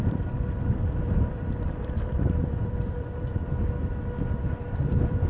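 A low, gusting rumble of wind and road noise on the microphone of a camera moving along a street, with a steady high whine over it.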